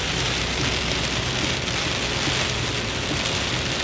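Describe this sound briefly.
Torrential rain falling on a moving car's roof and windshield, heard inside the cabin as a loud, steady, dense hiss. The car's engine runs low underneath.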